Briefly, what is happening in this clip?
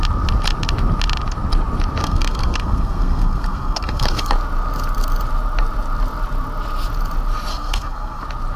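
Bicycle riding on a rough paved road, heard from a handlebar-mounted camera: steady wind and road rumble, frequent short rattles and clicks from the bike over cracks and bumps, and a steady high whine.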